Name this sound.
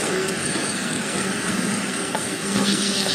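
insect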